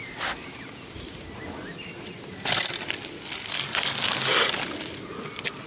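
Bicycle tyres crunching over a loose dirt track as a rider passes close by, with a loud rush of noise about two and a half seconds in and another around four seconds. Birds chirp in the background.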